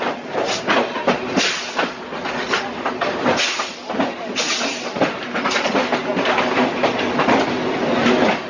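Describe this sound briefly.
Train wheels clattering over rail joints.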